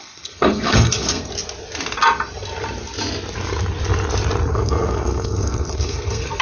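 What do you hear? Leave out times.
Metal clanks and clicks from a coal boiler's steel doors and latch handles being worked.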